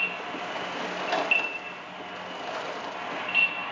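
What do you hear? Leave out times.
Earthquake simulator running a simulated magnitude-8 earthquake: a steady rumbling and rattling noise with a few knocks and several short, high pings.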